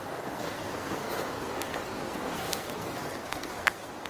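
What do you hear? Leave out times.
Steady outdoor rushing noise.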